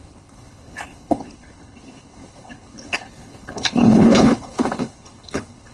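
A person chewing a bite of a crispy chicken wrap with the mouth closed: faint, scattered wet clicks and smacks. About three and a half seconds in comes one brief, much louder rush of noise.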